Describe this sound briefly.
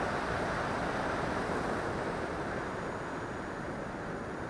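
Steady rush of air over the onboard camera of a radio-controlled L-39 Albatros model jet in flight, with a faint high whine.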